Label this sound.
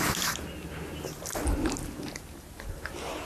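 cloth rustle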